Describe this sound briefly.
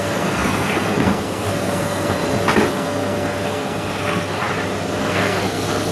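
Workshop vacuum cleaner running steadily, sucking up dust and shavings from a wooden floor through a floor nozzle on a long hose, with a steady whine over the rush of air. A few sharp knocks come through.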